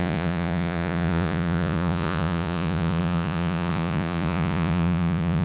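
A boat's engine running with a steady low hum, mixed with wind and water noise; the hum grows stronger about five seconds in.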